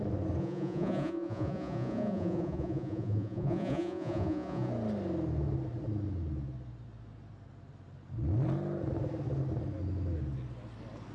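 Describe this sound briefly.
Porsche Panamera Turbo's twin-turbo V8, breathing through a TechArt aftermarket exhaust, revved repeatedly while standing still. About seven quick blips climb and fall back in pitch, with the engine idling between them.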